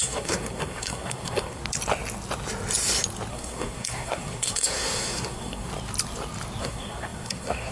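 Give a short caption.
Metal spoon prying open blanched blood cockle shells and scraping against them: many small sharp clicks and scrapes of shell and spoon, a few of them much louder, with chewing in between.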